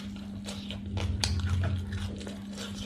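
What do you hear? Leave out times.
Close-miked eating: crisp crunching and wet chewing of raw shredded-vegetable salad (singju), with many small mouth clicks and crackles, over a steady low hum.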